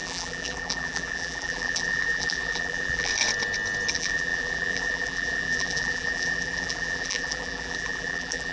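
Steady high-pitched whine from a standing Southeastern Electrostar electric train's electrical equipment, with a fainter lower hum beneath. A handful of sharp irregular clicks sound over it.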